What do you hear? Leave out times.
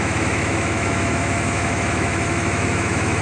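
KS straw reaper, driven by a New Holland 3630 tractor, running steadily under load as it cuts stubble and blows straw through its chute into a trailer: tractor engine and reaper machinery together in one continuous loud sound.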